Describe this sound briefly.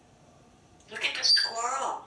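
African grey parrot vocalizing.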